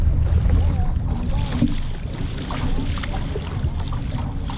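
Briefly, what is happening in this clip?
Wind buffeting a microphone on a small sailing dinghy, with water washing along the hull as the boat sails.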